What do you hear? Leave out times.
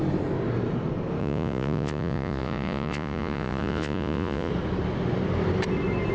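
Apartment entry intercom panel: several sharp button clicks as it is dialled.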